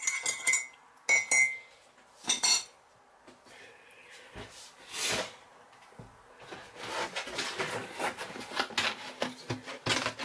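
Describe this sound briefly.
Crockery and cutlery handling: a ceramic mug and a spoon clinking, with knocks of things set down on a hard counter.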